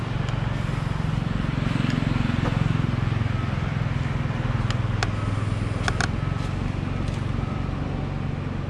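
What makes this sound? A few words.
vehicle engine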